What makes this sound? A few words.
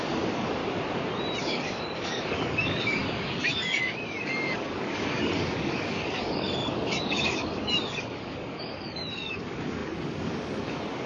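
water tap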